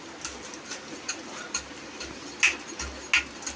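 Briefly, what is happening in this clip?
Sharp, irregular clicks of a steel bowl knocking against a steel plate while it presses a crumbly dry-fruit mixture flat.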